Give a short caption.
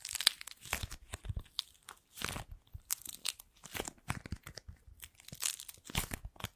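Clay macaron being squeezed, crushed and torn apart by hand close to the microphone, giving a dense, crackling crunch in bursts.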